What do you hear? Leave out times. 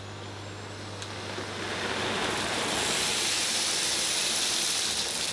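AEG VX8 Silence bagged cylinder vacuum cleaner running on maximum suction while its floor nozzle is pushed back and forth over carpet.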